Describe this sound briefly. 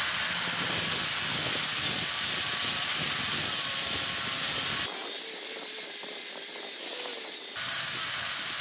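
Angle grinder with an abrasive disc grinding a steel motorcycle sprocket: a steady hissing grind with a faint whine.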